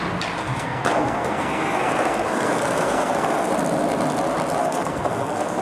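Skateboard wheels rolling over rough concrete in a steady rumble, with a sharp clack of the board near the start and another about a second in.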